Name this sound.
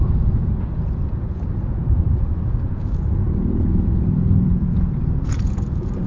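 wind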